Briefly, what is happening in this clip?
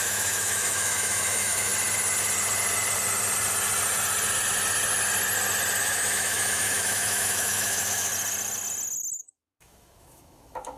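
A wood lathe spins a long maple spindle blank while a 3/4-inch rounder shaves it round, giving a steady high-pitched squeal over the lathe's hum.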